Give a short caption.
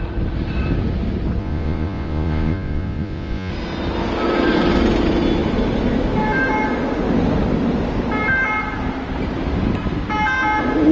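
Two-tone emergency vehicle siren.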